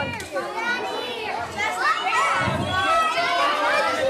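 An audience of children calling out all at once, many high voices overlapping, growing louder about two seconds in.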